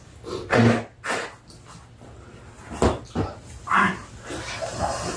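People blowing their noses into paper tissues: several short, snorting blasts of air through the nose. Their noses are running from the spicy soup.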